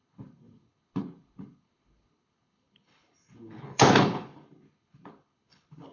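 A few light knocks as small tins and bottles are set down on a laminate floor, then one much louder bang about four seconds in that rings out briefly.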